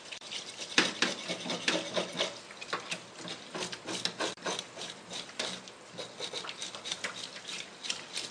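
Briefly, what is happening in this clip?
A fish scale remover scraping the scales off an arakabu (marbled rockfish) in rapid strokes that come in bursts. Running tap water splashes into a stainless-steel sink throughout.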